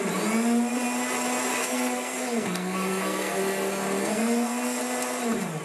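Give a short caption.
Omni 3-horsepower blender running with a jar of whole carrots and water, inside a closed sound-enclosure box.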